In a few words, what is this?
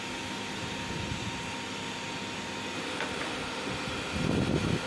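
machinery hum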